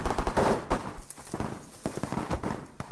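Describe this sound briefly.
Automatic rifle fire in rapid bursts, shots crowding one after another.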